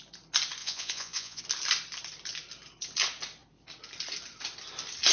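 Foil wrapper of a 1992 Pinnacle baseball card pack being torn open by hand: a run of crinkling, crackling rustles, with a louder crinkle near the end.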